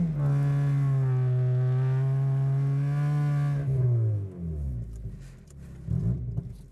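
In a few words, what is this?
car engine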